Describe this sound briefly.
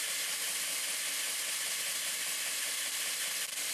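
Ameribrade belt grinder running, its abrasive belt hissing steadily as a steel knife guard is held against it and ground.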